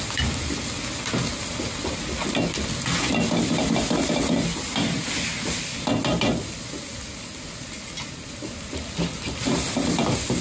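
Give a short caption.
Ground pork sizzling in a wok while a metal ladle stirs and scrapes it against the pan in quick bouts of clatter.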